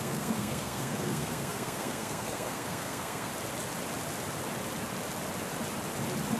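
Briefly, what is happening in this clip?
Steady rain, a dense even hiss.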